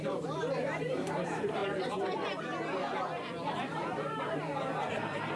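Several people talking at once in a busy room: overlapping conversation and chatter.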